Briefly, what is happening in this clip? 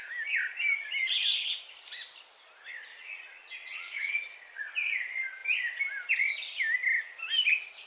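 Small birds chirping and calling busily, in three bouts of rapid short chirps separated by quieter stretches, over a faint steady outdoor hiss.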